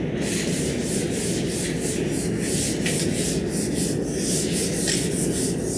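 Whiteboard eraser rubbing across a whiteboard in quick repeated back-and-forth strokes, about three a second.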